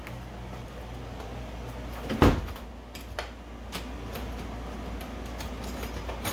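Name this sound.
door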